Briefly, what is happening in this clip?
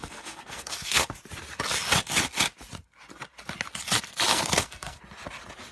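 Corrugated cardboard shipping wrapper being torn open by hand in a series of loud rips with crinkling.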